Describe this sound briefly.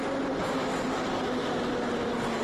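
Moscow metro train pulling into an underground station, with a loud steady rumble of wheels on rail. The traction motors whine and the whine falls steadily in pitch as the train slows to a stop.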